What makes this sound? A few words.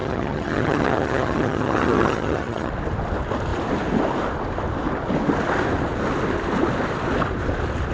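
bow wave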